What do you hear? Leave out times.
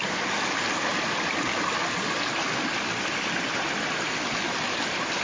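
A shallow, rocky mountain stream flowing over stones and small riffles, a steady, even rush of water.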